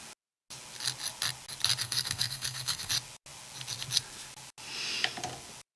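A sanding stick rubbed quickly back and forth over a small plastic model kit part, in short scraping strokes, in a long spell and then two shorter ones.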